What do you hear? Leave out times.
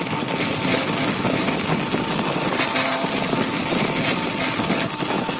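Lathe running with cutting tools shaving the spinning workpiece. First a drill bit bores into the centre with a dense grinding rush.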